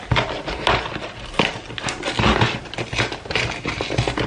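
Small cardboard box being pried open by hand: cardboard scraping and crinkling, with a few sharp snaps, the sharpest about half a second in, as the flap tears a little.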